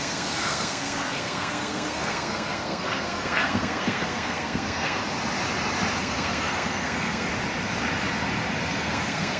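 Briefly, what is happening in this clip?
Gas-turbine engine of a giant-scale radio-controlled English Electric Lightning model jet flying past.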